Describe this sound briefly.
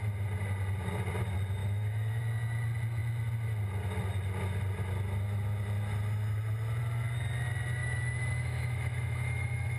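Off-road vehicle engine running hard at speed, its revs dropping and picking back up several times.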